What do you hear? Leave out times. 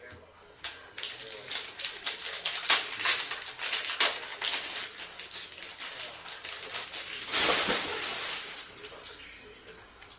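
Baseball card packs and cards being handled at a table.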